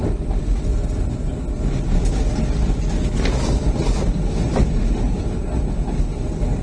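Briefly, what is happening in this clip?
Chicago CTA Orange Line rapid-transit train running along the track, a steady low rumble of wheels and running gear heard from inside the car.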